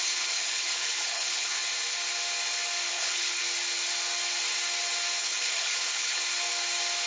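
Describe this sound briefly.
Steady hiss with a faint steady hum underneath, unchanging throughout, ending in one sharp click.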